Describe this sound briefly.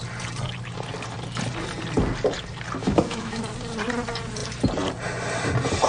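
Flies buzzing in a low, steady drone, with a few soft clicks here and there.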